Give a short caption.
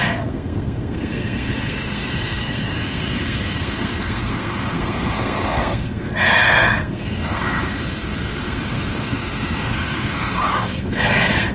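Blowing through a drinking straw onto wet acrylic paint to push it across the canvas.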